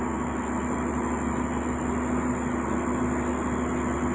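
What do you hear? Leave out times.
Sany STG190C-8S motor grader's diesel engine running steadily while it works, with a constant thin high whine over it.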